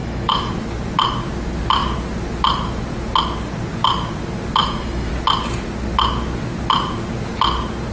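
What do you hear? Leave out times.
A metronome ticking a steady beat, about 85 clicks a minute, short and dry, over a faint hum.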